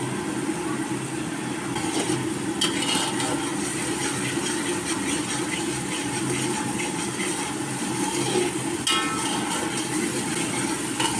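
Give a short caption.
Steel ladle stirring the bubbling contents of a large aluminium pot.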